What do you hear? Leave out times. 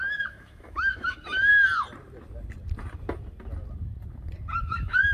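A young child's high-pitched squeals.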